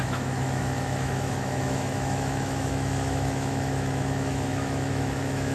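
British Seagull two-stroke outboard motor running steadily at a constant speed, pushing a small boat along.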